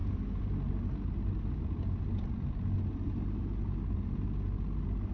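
Boat motor running steadily under way, a constant low engine rumble with rushing noise over it.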